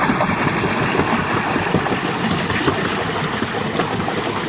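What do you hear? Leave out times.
Pelican pedal boat's rear paddle wheel churning and splashing the lake water, the steady splashing slowly fading as the boat pulls away.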